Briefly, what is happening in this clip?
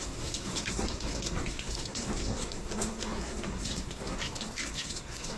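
Steady rain falling.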